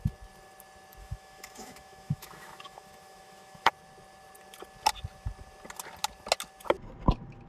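Irregular clicks, taps and knocks of hands handling faucet parts and fittings in a cabinet under a sink, with one sharper click about three and a half seconds in. A faint steady tone sits underneath and stops about six and a half seconds in.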